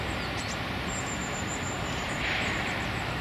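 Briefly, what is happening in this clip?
Steady outdoor background: a low rumble of distant road traffic under an even hiss.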